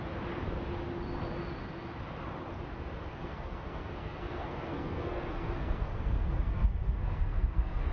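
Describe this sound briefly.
Jet airliner engines running at low taxi thrust on an airport apron.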